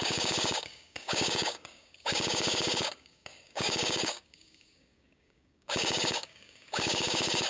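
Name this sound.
airsoft rifle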